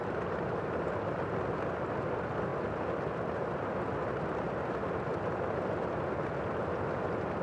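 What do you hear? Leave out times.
A steady, even rushing noise that does not change, with no strokes, knocks or breaks in it.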